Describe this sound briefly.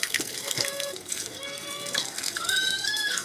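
Water running from an outdoor tap and splashing as rhubarb stalks are rinsed under it by hand.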